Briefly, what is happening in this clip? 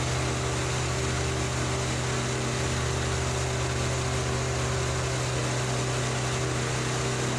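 Powered parachute's 100 hp Rotax 912 four-cylinder four-stroke engine running at a steady speed with its pusher propeller turning, a loud constant hum.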